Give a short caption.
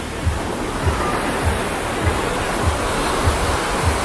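Sea surf washing onto a sandy beach.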